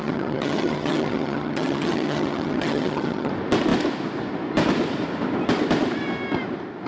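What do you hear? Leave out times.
Aerial fireworks display.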